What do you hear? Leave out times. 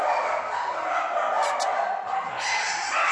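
Many dogs barking and yelping over one another without a break.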